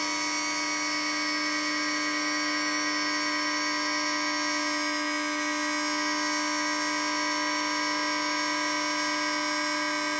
Ixelles, Belgium - Electromagnetic travel
Electromagnetic travel inside a train, recorded with a telephone coil pickup stick on the window. Train waiting in the Bruxelles-Luxembourg station, and going threw the Bruxelles-Schuman station.